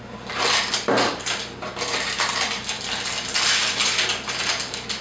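Crinkling and rustling of a small plastic bag as an accessory is handled and pulled out of it, with one sharp tap about half a second in.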